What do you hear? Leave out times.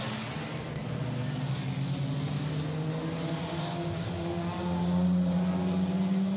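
Several race cars running at speed as they pass on a wet circuit, with engine notes at different pitches overlapping and shifting as each car goes by, over a steady hiss of tyres on the wet track.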